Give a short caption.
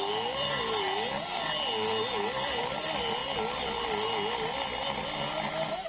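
Pneumatic die grinder porting the aluminium exhaust port of a 4.7 V8 cylinder head. Its high running tone wavers and dips as the bit loads against the metal.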